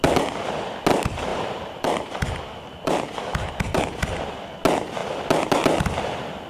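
Aerial fireworks going off in quick succession: more than a dozen sharp bangs at irregular spacing, one to three a second, each fading away before the next.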